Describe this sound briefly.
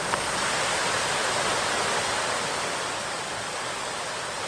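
Mountain river water rushing over small waterfalls and cascades.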